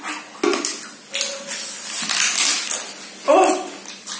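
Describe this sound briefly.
Pringles crisps crunching and crackling on plastic plates as they are eaten straight off the plate without hands, in many short irregular crackles. A few brief vocal cries break in.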